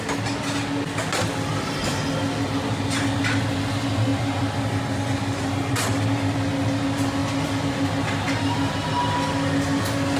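Steady low mechanical hum, with a few sharp clinks, the loudest about a second in and another about five and a half seconds in.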